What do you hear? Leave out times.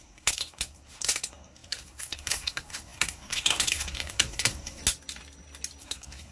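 Twin-shaft shredder's steel hook cutters crushing a hard plastic toy.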